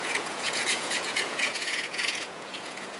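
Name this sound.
engine parts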